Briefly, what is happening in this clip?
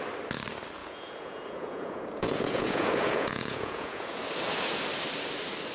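TROPIC TB408 'Revolution' 150-shot firework battery firing: quick runs of sharp bangs and crackling, with short gaps between the runs.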